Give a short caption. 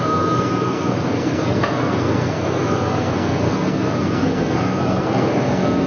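Sany rotary drilling rig running steadily as it drills a bored pile.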